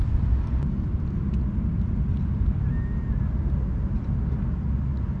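Wind buffeting the microphone in a steady low rumble, with a faint short cat meow about two and a half seconds in.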